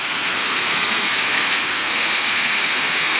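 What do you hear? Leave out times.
River water rushing steadily past, a loud, unbroken rush of fast-flowing water.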